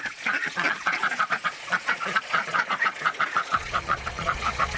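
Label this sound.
duck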